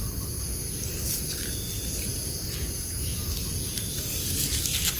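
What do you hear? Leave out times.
Outdoor ambience: a steady low rumble under a faint, steady high-pitched hum.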